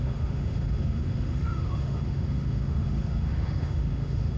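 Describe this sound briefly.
A few short, harsh animal calls over a steady low rumble.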